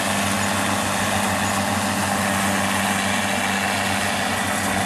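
Kubota DC70 combine harvester running steadily under load as it cuts rice, its diesel engine droning loudly through a modified exhaust together with the whir of the cutting and threshing gear.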